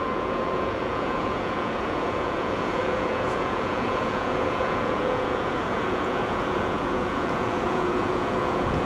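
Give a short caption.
ЭП2К electric passenger locomotive running slowly toward the listener at the head of its train. Its traction motors and cooling blowers give a steady hum and whine over a low rumble.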